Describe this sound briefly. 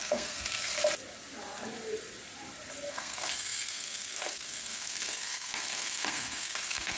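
Chopped garlic sizzling in hot oil in a nonstick frying pan, the sizzle starting suddenly as the garlic goes in. A spatula stirs it.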